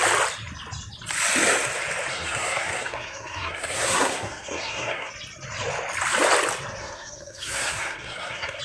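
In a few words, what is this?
waves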